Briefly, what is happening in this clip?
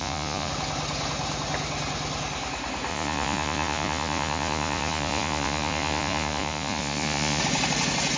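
Engine of a homemade bandsaw sawmill running steadily.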